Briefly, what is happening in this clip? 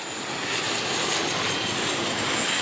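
Bombardier Dash 8 Q400 turboprop airliner on final approach passing low overhead, its Pratt & Whitney PW150A engines and propellers making a loud, steady rumbling drone with a faint high whine.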